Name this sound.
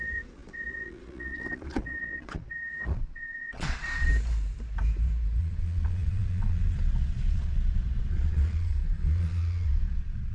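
car engine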